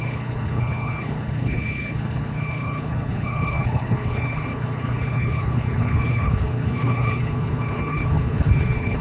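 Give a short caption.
Repeating backup alarm beeping steadily over the low, steady running of a heavy-haul truck's diesel engine as it moves a long trailer.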